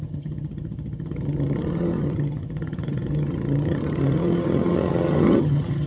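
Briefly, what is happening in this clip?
Benelli BN 125's single-cylinder four-stroke engine running through a Scorpion stainless full exhaust system with Serket Taper silencer on a dynamometer. It idles with a few quick throttle blips.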